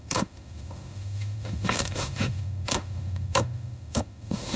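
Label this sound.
slime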